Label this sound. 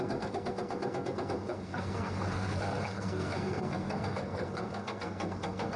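hydraulic breaker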